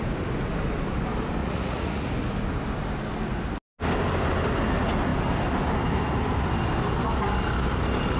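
Street traffic noise: a steady hum of passing road vehicles, cut off for a moment about three and a half seconds in, then going on with a louder, deeper rumble.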